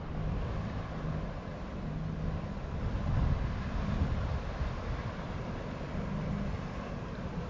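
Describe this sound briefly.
A 4WD's engine and tyres heard from inside the cab as it drives slowly down a rough, rocky dirt track, with knocks and rattles.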